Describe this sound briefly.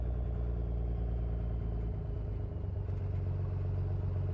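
Truck engine running steadily, heard from inside the cab while driving slowly across a field.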